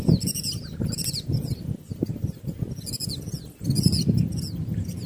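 Strong wind rumbling on the microphone, with a bird repeatedly calling in clusters of short, high chirps that fall in pitch.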